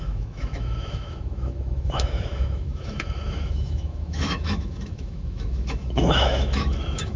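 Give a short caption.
A tack-welded steel bracket clinking, knocking and scraping against a motorhome's leaf spring and frame as it is worked into place by hand for a test fit. It is a tight fit. The sharp metal knocks come at irregular intervals over a low steady rumble.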